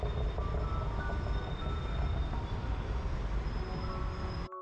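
Steady low rumble of city traffic with a few faint high whines. It cuts off suddenly near the end, where a ringing chime-like tone begins.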